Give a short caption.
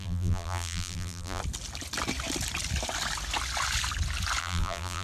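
Gloved hands digging and scooping in wet mud, with squelching, sloshing and trickling water and many small irregular wet clicks.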